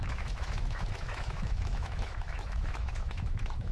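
Audience applauding: many hands clapping densely and irregularly.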